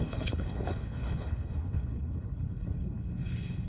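A steady low rumble, with a few sharp clicks or knocks in the first second and a short burst of hiss near the end.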